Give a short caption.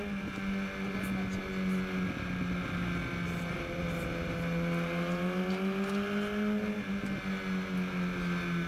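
2013 BMW HP4's inline-four engine heard onboard under racing throttle.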